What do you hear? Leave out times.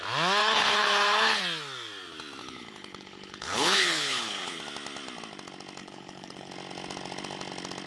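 Husqvarna 560XP two-stroke chainsaw idling.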